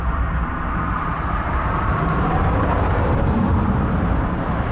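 Road traffic: a car passing, its tyre and engine noise swelling and then easing.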